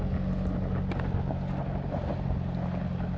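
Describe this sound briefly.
A Nissan Navara 4x4's engine running under load as it climbs a steep dirt track, slowly fading as it moves away.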